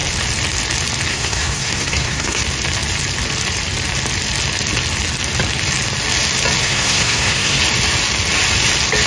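Sliced bell peppers and onions sizzling in a cast-iron skillet, a steady hiss with a few light clicks, the sharpest about two seconds in.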